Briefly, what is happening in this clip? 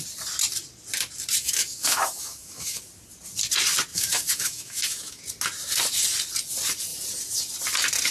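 Sheets of printed writing paper rustling and sliding against each other as they are handled, shuffled and spread out by hand, in many irregular swishes.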